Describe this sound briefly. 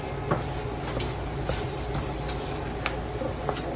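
Wooden spatula stirring a wet, sugary semolina mixture in a pan, with soft scraping and an occasional light knock against the pan. A steady low hum runs underneath.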